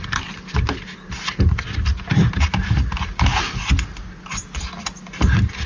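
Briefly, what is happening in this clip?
Black plastic shroud being worked by hand into place over the flywheel of a chainsaw powerhead, making irregular small plastic clicks, taps and scrapes.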